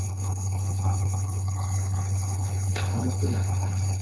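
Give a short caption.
Electric chainsaw-chain sharpener's motor running with a steady low hum, the grinding wheel spinning between teeth.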